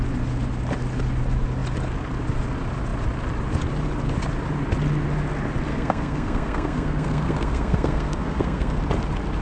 Kalamaja park (former cemetery) - A sonic walk and deep listening to Kalamaja 1 (from Kai Center)
Recorded with a Zoom H4N Pro, pointed at the ground while walking together with 17 other people
A sonic walk and deep listening to Kalamaja - organised by Kai Center & Photomonth, Tallinn on the 3rd of November 2019.
Elin Már Øyen Vister in collaboration with guests Ene Lukka, Evelin Reimand and Kadi Uibo.
How can we know who we are if we don't know who we were?... History is not the story of strangers, aliens from another realm; it is the story of us had we been born a little earlier." - Stephen Fry